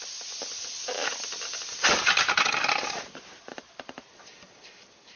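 Compressed air from a cylinder leak-down test hissing out of a Volvo S60's tailpipe, then, a little over one and a half seconds in, forcing past the rubber plug held in the pipe in a loud sputtering burst for about a second before dying away. The air is getting through the exhaust valves: they are leaking badly.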